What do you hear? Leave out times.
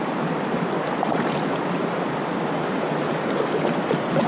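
Kayak paddle strokes in calm river water: steady splashing and trickling.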